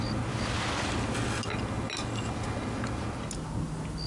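Chopsticks and dishes clinking at a meal table: a few light clicks, then one sharper clink about two seconds in, and faint clicks near the end.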